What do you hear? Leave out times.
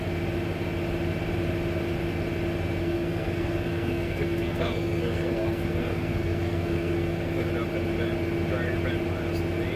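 Truck engine running steadily at cruising speed, heard from inside the cab, with a steady drone and tyre noise from the gravel road.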